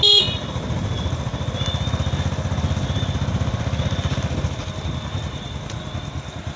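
Motorbike engine running steadily at low road speed, a low rumble, with one short, loud horn beep just after the start.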